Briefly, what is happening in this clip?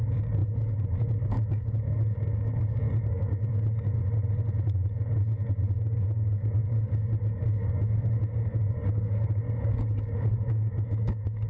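Steady low rumble of wind and road vibration picked up by a handlebar-mounted action camera on a moving bicycle.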